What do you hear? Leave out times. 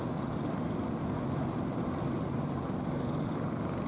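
Outrigger fishing boats' engines running in a steady drone, mixed with the rush of rough, breaking surf.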